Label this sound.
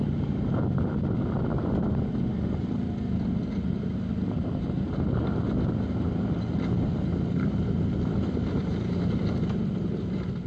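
quad bike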